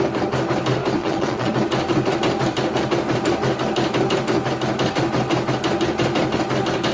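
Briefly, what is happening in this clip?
CNY E900 computerized embroidery machine stitching a design, with a fast, steady needle clatter.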